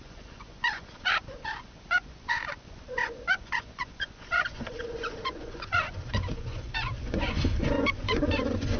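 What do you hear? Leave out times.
Meerkat pups calling with short, high peeps and chirps.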